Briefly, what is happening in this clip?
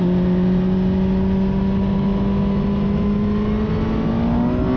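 Suzuki GSX-R sportbike's inline-four engine heard from onboard at speed, its pitch climbing under throttle and falling away on braking and into corners, several times over, with heavy wind rush.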